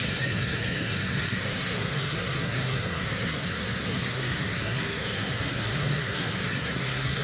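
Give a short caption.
Harsh noise wall: a steady, unbroken mass of dense distorted noise with a deep rumble underneath and hiss on top.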